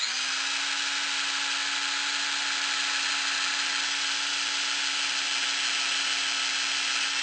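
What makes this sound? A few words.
cordless drill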